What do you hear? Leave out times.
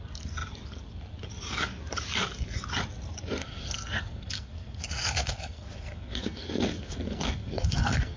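Freezer frost being bitten and chewed close to the microphone.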